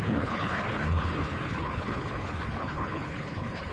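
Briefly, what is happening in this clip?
Steady road and wind noise inside a moving vehicle at speed.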